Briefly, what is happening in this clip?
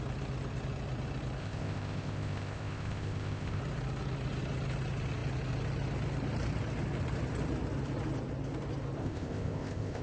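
Diesel tractor engine running steadily as it powers a potato harvester, with the rattle of the harvester's moving conveyor webs and chains.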